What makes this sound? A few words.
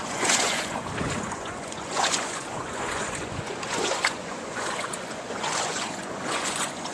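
wading footsteps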